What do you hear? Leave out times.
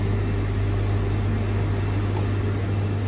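CNC oscillating knife cutting machine running as it cuts fabric: a loud, steady mechanical hum and whir with a strong low drone.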